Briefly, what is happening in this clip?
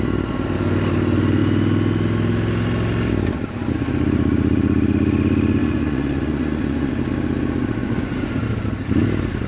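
Triumph Scrambler motorcycle engine heard from the rider's seat, pulling through city riding. Its pitch climbs several times and drops back at the gear changes, with brief dips in level at the shifts.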